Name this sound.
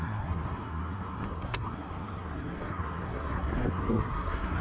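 wind noise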